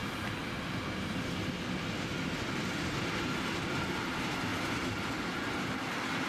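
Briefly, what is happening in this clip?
Container freight train rolling past, a steady rumble and rattle of the wagons' wheels on the rails.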